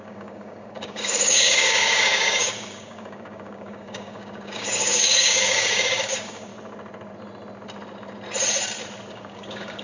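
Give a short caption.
Drill press running steadily while its bit cuts a hole through a metal trim-tab mounting bracket.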